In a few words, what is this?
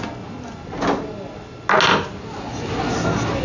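bench vise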